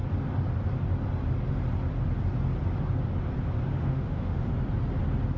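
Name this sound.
ship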